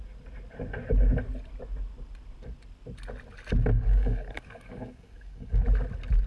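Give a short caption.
Water lapping and irregular knocks and bumps on a fishing kayak's hull while a hooked fish is played on a bent rod.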